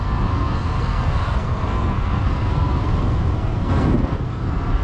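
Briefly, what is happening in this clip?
Small-displacement motorcycle being ridden at a steady pace, its engine running steadily under heavy wind noise on the microphone.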